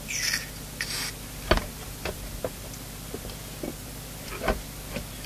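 Two short hisses of Servisol Super 10 aerosol switch cleaner sprayed through its extension straw into the meter's service hole, to clean a dirty track. After them come a series of clicks and knocks, the loudest two about three seconds apart.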